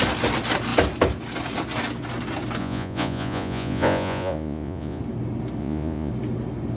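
Kitchen items being handled for about four seconds: clatter, knocks and rustling as a container of brown sugar is got out and opened. After that a steady low hum goes on alone.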